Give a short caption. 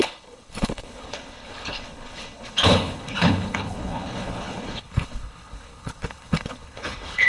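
A few sharp clicks.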